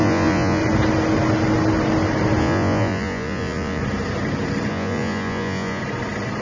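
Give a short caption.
JCB 3CX backhoe loader's diesel engine running while the loader is worked.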